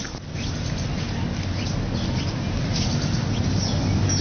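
Outdoor street ambience: a steady low rumble, with a few faint bird chirps about three and a half seconds in.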